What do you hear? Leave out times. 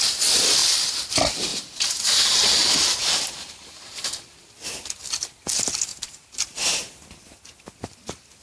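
Boar pig grunting in a few bouts with quiet gaps between, along with scuffing and small clicks in sandy dirt.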